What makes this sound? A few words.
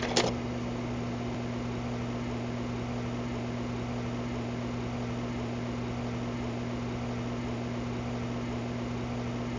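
hum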